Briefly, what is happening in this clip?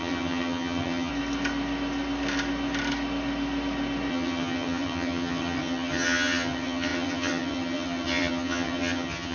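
Metal lathe running with a steady hum.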